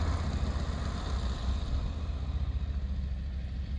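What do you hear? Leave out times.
A car engine running with an even, pulsing exhaust beat. It grows steadily fainter as the car moves away.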